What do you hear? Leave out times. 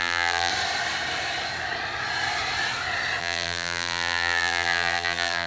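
Pressure washer running, spraying water and foam through a foam cannon: a steady hissing spray over a machine whine whose pitch slowly wavers up and down.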